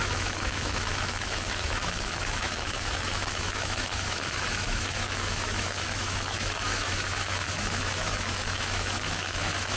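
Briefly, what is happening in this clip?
Steady rain pattering, with many small drop ticks, over a constant low hum.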